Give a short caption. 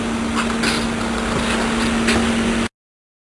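Steady outdoor background hum and hiss with a few short, sharp knocks or clicks.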